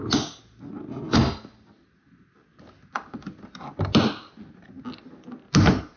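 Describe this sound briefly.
Plastic push-in retainer clips on a C8 Corvette's front wheel-well liner popping loose as the liner edge is forced back by hand: about six sharp snaps, with plastic scraping between. Two of the clips break.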